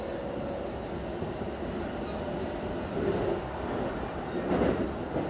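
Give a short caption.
Keikyu 1000 series electric train with Toshiba IGBT-VVVF inverters running along the line, heard from inside the car: a steady rumble of wheels on rail with a few rail-joint knocks.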